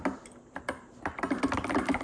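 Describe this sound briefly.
Fast typing on a CoolKiller CK98 mechanical keyboard with clear keycaps: a dense stream of keystroke clacks, broken by several brief pauses.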